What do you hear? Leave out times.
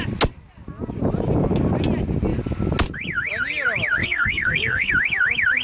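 A Volkswagen Touareg's car alarm sounding.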